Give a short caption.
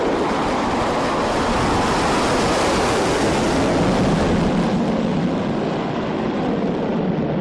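Twin-engine J-15 fighter's jet engines running at full thrust for a carrier takeoff.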